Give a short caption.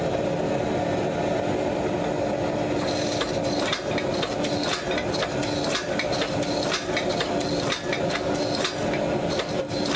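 Forging press running with a steady motor hum while a red-hot damascus billet is squeezed between its dies, with frequent clinks and knocks of steel spacer blocks, tongs and falling scale.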